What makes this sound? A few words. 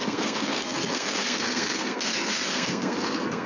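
plastic packaging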